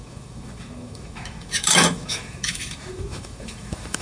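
A small plastic stemmed drinking cup set down on a table: one brief clack about two seconds in, over quiet room tone, with a few faint small handling noises after it.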